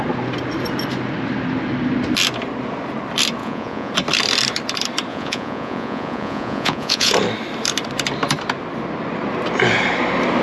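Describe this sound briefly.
Scattered sharp metallic clicks and clinks of hand tools working the exhaust mounting bolts as an aftermarket silencer is tightened onto a motorcycle.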